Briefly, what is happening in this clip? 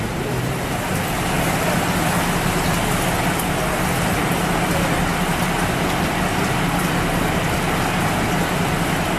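Steady vehicle noise.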